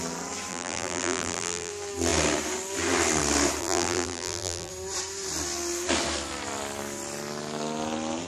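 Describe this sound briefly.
Goblin 500 electric RC helicopter flying 3D manoeuvres: the whine of its Compass Atom 500 motor and the buzz of its main rotor swoop up and down in pitch again and again.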